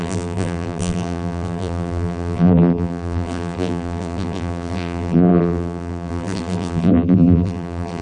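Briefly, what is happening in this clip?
Handling knocks from a small steel fan-motor stator core on a workbench as paper slot insulators are pushed into its slots and the core is turned over: five or six separate knocks and scrapes, with a low steady hum underneath.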